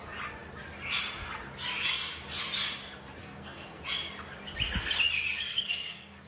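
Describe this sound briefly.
A mixed flock of caged rosellas squawking and chirping in many short, overlapping calls, over a steady low hum.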